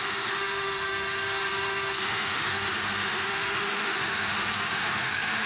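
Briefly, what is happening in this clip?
New Holland 640 tractor's diesel engine running steadily under load while pulling a disc plough through the soil, growing a little fainter as the tractor moves away.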